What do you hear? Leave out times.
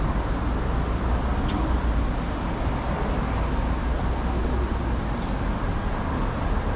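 Steady road traffic: cars passing with a continuous low rumble and no breaks.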